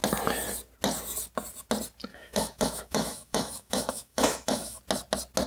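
Stylus tapping and scratching on the glass of a touchscreen whiteboard as words are handwritten: sharp, irregular clicks, about three a second.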